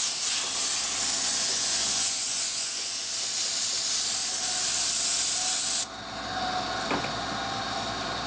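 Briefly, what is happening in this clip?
Siphon-feed airbrush spraying paint in a steady hiss of air.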